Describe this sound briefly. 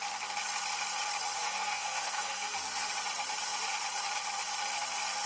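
Electric espresso coffee grinder running steadily, grinding coffee beans into a steel dosing cup.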